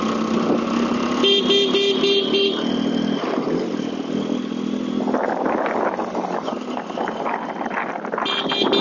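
A 100cc motorcycle running along a winding hill road, with a horn sounded in four or five quick short beeps about one and a half seconds in and one long held honk near the end. Wind rushes over the microphone in between.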